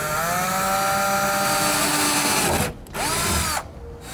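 Cordless drill with a quarter-inch bit drilling a hole, its motor whining steadily and rising slightly in pitch as it speeds up. It stops about two and a half seconds in, gives a short burst, pauses, and starts again near the end.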